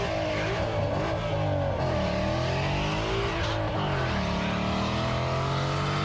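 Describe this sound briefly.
A vehicle engine revving hard, its pitch climbing and falling several times.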